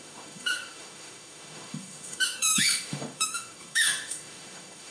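Rubber squeaky dog toy squeaking as a dog bites down on it: one squeak about half a second in, a quick run of squeaks in the middle, and one loud squeak about three and a half seconds in.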